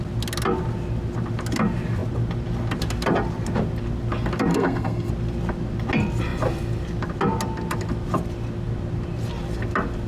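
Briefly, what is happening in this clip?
Hand ratchet on a swivel extension clicking in irregular runs as it tightens a starter mounting bolt, with metal taps of the tool against the engine.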